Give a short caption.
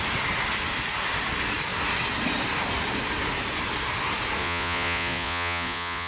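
Indian Railways express train running through at high speed: a steady rush of wheel-on-rail noise with clickety-clack from the coaches.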